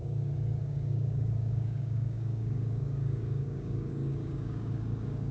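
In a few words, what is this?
rumble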